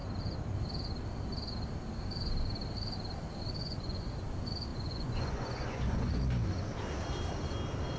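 Night ambience of a cricket chirping steadily, about two short high chirps a second, over a low steady hum. The chirping fades about five seconds in, and a brief low rumble follows about a second later.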